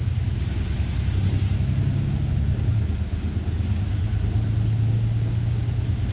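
A moving bus heard from inside the cabin: the engine's steady low drone with road rumble.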